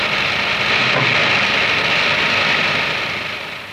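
Steady hiss of an old film soundtrack with no voice on it. There is a faint brief sound a little over a second in, and the hiss fades away near the end.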